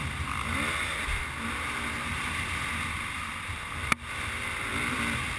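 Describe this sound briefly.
Dirt bike engine heard from onboard the bike at racing pace, revving up and down with the throttle through the gears, with wind rush; the sound drops out sharply several times.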